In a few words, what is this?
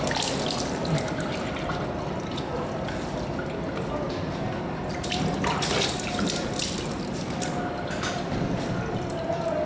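running water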